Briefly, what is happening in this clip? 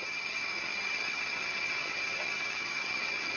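Jet aircraft engines running with a steady high-pitched whine over a rushing hiss.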